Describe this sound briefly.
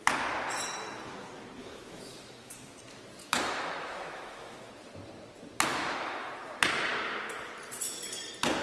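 Throwing knives striking wooden block targets one after another, about seven sharp thunks at uneven intervals, each echoing through a large hall.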